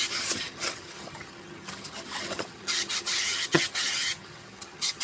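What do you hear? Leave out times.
Aerosol can spraying in several hissing bursts along the seam of a sheet-metal access-panel frame.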